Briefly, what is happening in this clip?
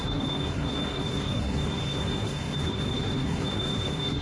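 A steady, even background noise, like room ventilation hum and hiss.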